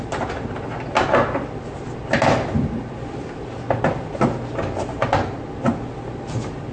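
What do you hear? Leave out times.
Plastic control-board cover of an electric cooktop being set in place and screwed down with a hand screwdriver: scattered clicks and knocks of plastic and metal.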